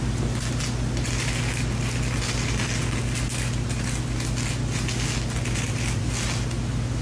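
Fingernails scratching and tapping over a crystal stone: a faint, irregular run of soft scratches and clicks, over a steady low electrical hum.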